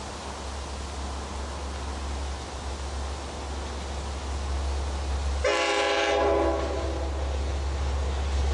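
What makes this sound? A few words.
train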